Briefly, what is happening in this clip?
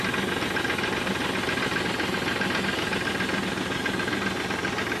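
Tractor engine running steadily, driving a sprayer tank's diaphragm pump through the power take-off to keep a thick paint-and-water mix stirred. The pump is under heavy strain from the paint.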